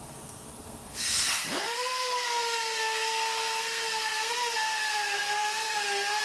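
Handheld pneumatic tool on a shop air line: a short hiss of air about a second in, then the tool spins up to a steady, high whine that holds with only slight wavers in pitch.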